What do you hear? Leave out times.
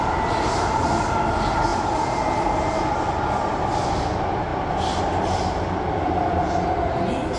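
Interior running noise of a C751B metro train in motion: a steady rumble of wheels on rail with an electric motor whine, heard inside the carriage.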